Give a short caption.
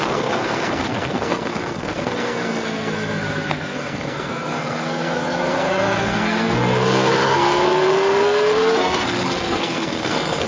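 Racing motorcycle engines heard from an onboard camera at speed, the revs climbing and dropping back again and again through gear changes and braking for corners, over a steady rush of wind noise.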